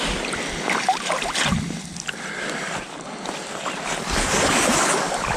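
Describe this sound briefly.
Water splashing and sloshing in uneven fits, with rustling handling noise, as a hooked trout is brought to a landing net.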